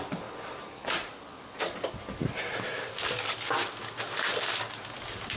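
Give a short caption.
Cellophane wrap on an Easter basket crinkling and rustling as the basket is carried, with scattered knocks and clicks of handling.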